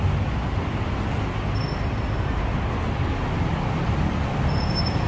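Steady road traffic noise from motor vehicles on the street, an even rumble with no single sound standing out.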